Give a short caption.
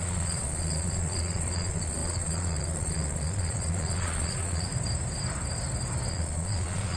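Late-summer crickets and other insects singing: a steady high trill over a regular pulsing chirp.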